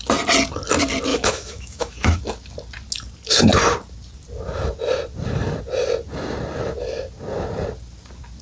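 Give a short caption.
Close-miked mouth sounds of eating ramen noodles with soft tofu.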